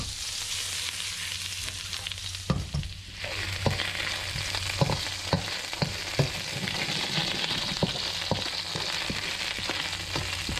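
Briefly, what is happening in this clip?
Beef and vegetable stir-fry sizzling steadily in a hot wok.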